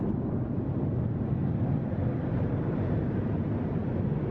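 Steady cabin roar inside an Airbus A380 airliner in flight: a deep, even rushing of airflow and engine noise.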